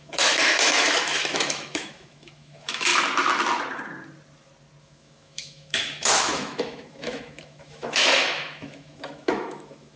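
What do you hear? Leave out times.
A large thin-walled plastic water bottle crackling and crinkling as it is cut open with a utility knife.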